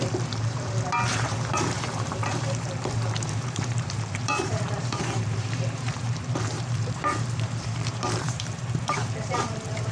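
A spatula stirs a pork-and-vegetable stew in a metal pan over the heat, scraping through the simmering, sizzling sauce. About six sharp knocks on the pan ring briefly.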